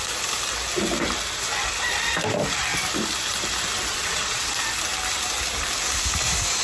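Chicken pieces, onion and bell pepper sizzling steadily in a nonstick frying pan, with a few short knocks, the loudest a sharp one about two and a half seconds in.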